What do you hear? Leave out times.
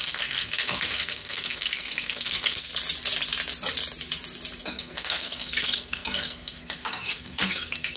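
Whole panch phoron spices, a bay leaf and dried red chillies sizzling in hot oil in an aluminium kadai: the tempering stage of the dish. A metal spatula scrapes and clicks against the pan as they are stirred.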